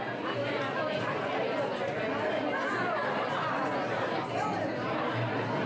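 Background chatter: several people talking at once, the words indistinct, in a large echoing room.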